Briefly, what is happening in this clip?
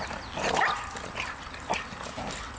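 Two dogs play-fighting.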